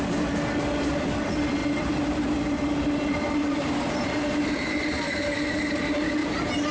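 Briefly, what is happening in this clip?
Loaded autorack freight cars rolling steadily past at close range: continuous wheel-and-rail rumble and clatter with a steady droning tone underneath, unbroken and even in level throughout.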